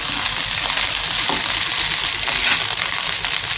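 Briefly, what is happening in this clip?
Fried rice sizzling in a hot nonstick wok just after the burner is turned off.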